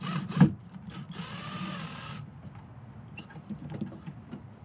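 A few clicks and a sharp knock, then a Ryobi cordless drill/driver runs for about a second, driving a screw for a metal bolt latch into the wooden rabbit hutch. Faint taps follow.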